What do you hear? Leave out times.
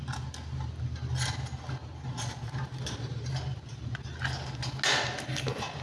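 Light scattered clicks and taps of a rose-ringed parakeet clambering about a wire cage, its beak and feet on the bars.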